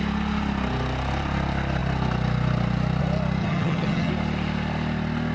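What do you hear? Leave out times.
Quad bike (ATV) engine running under load as it pulls along a dirt trail.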